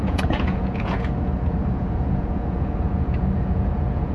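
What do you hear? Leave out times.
Steady mechanical hum from the shop.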